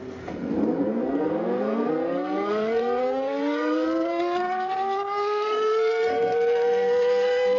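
Decot civil defense siren, which the uploader takes for a 10/16-port model, winding up from a start about half a second in. Its tones rise steadily in pitch for several seconds and level off near the end.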